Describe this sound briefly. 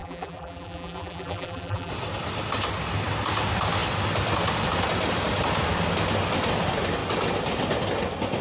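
JR Shikoku 2700 series diesel limited express passing at speed, its engines running and its wheels clicking over rail joints.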